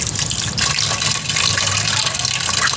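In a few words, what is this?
water tap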